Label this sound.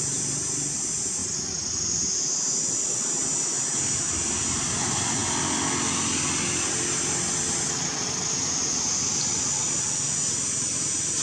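drone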